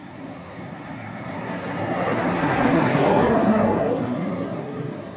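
A vehicle passing by: a rushing noise that builds over a couple of seconds, peaks a little past the middle, and fades away again.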